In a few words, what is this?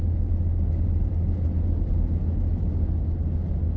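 car interior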